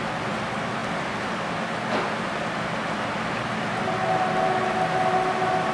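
Heavy rain pouring steadily, an even hiss. About three and a half seconds in, a steady droning tone joins it.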